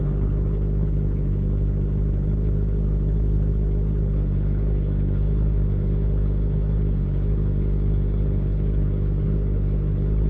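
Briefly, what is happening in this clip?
Kawasaki Ninja ZX-25R's 250 cc inline-four engine running at a steady speed while the motorcycle cruises, heard from the rider's seat, its note holding one pitch throughout.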